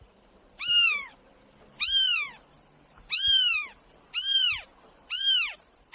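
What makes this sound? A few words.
cat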